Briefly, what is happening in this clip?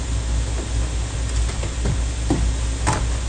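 Footsteps and the handling of a closed book at a wooden pulpit: scattered soft knocks and rustles at irregular intervals, over a steady low hum in the room.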